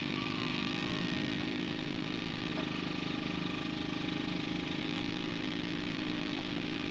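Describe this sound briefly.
Engine of a compact Bobcat machine running steadily at a constant speed while it holds a load on its pallet forks.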